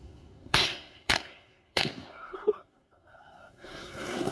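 Firecracker exploding in the snow: three sharp bangs in just over a second, the first the loudest.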